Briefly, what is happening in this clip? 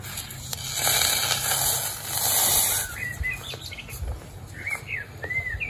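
Hot plaster investment mould holding a freshly poured aluminium casting quenched in a bucket of water.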